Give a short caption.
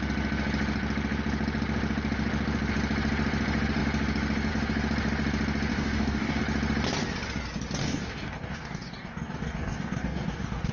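Briggs & Stratton Vanguard 16 hp V-twin engine of a race mower running with a steady note.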